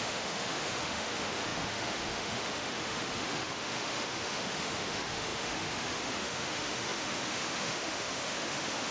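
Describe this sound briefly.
Tanur Waterfall on the Ayun stream.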